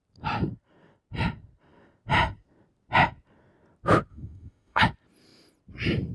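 A man breathing out in short, hard puffs, about one a second, seven in all, from the effort of holding a side plank and pulsing his hips.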